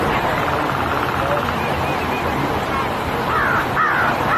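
Birds calling: a fast rattling trill about half a second in, then three short calls that rise and fall near the end, the last part the loudest.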